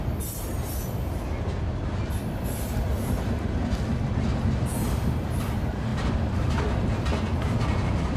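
Freight cars rolling past close at hand: a steady low rumble with the clicking of wheels over the rail joints, and brief high wheel squeals now and then.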